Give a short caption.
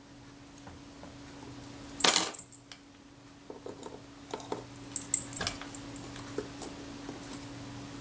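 Light metallic clicks and clinks of steel tweezers and tiny screws against a Kodak Retina IIIC's top plate as the two screws of the rewind bush are set in place.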